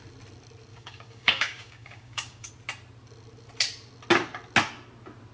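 Scattered sharp clicks and knocks of hands handling a new home espresso machine and its portafilter, over a steady low hum.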